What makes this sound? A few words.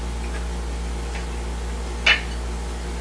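wooden spoon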